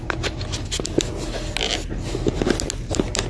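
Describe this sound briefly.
Handling noise from a phone being propped up on the floor: irregular sharp clicks, scrapes and rustles as fabric and fingers rub against the microphone.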